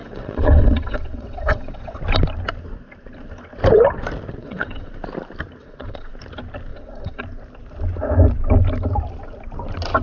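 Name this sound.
water splashing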